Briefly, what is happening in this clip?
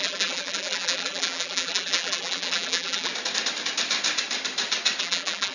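Flapping-wing mechanism running, its plastic wings beating rapidly with a dense mechanical rattle.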